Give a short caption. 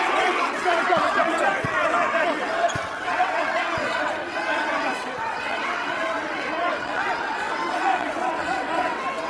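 Many voices talking and shouting over one another in a large gym.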